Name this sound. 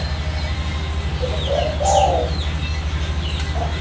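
dove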